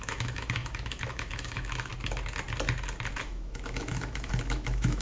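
Fast typing on Hall-effect magnetic-switch keyboards: a dense run of key clicks, first on a Varmilo Muse65 HE with Gateron White switches. After a short pause about three seconds in, the typing continues on a low-profile Nuphy Air60 HE.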